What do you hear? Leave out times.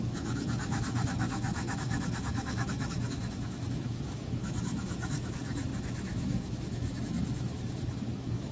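Pencil scratching on paper in quick back-and-forth shading strokes, faint and continuous.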